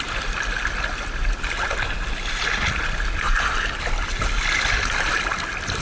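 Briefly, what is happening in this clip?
Swimming-pool water lapping and sloshing against a GoPro's waterproof housing at the surface, rising and falling in swells, with a few soft knocks of water against the case.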